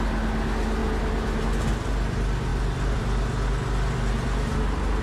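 Fishing boat's engine running steadily. About one and a half seconds in its note changes and a low throb sets in, at about three beats a second.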